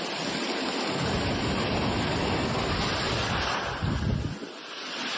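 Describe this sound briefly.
Ocean surf: waves breaking and washing in.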